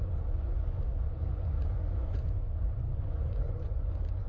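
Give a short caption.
Steady wind rumble buffeting the microphone of a camera moving along a road, mixed with road noise and scattered light clicks.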